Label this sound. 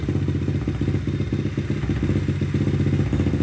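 motorcycle engine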